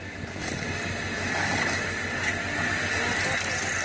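Hydraulic excavator running steadily under load as its grab lifts and crushes a wrecked boat hull, with scattered cracks of the hull breaking.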